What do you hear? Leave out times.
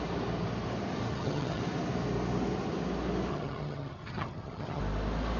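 JCB backhoe loader's diesel engine working under load as it pushes and levels dirt with its front bucket. The engine note rises and falls.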